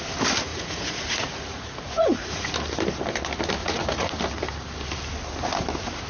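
Dry leaves and bedding rustling and crackling as they are handled and spread by hand, with scattered clicks. One short falling squeak about two seconds in.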